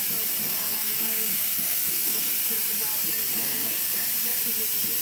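DeVilbiss Tekna spray gun hissing steadily as compressed air atomises single-stage white paint.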